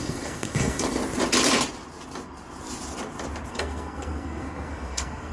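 Tape measure being handled against a wooden wall panel: a few light clicks and a short scraping rattle about a second in. A low steady hum comes in near the end.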